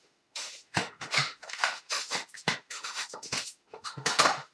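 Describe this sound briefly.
Trading cards being handled and flicked through by hand: an irregular run of sharp snaps, clicks and rustles of card stock, with cards set down on a glass countertop.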